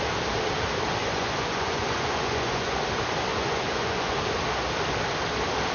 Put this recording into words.
Stream sound, Waterfall, Zoom H2n MS+ XY